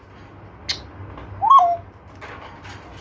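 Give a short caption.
African grey parrot whistling and chirping in short scattered calls.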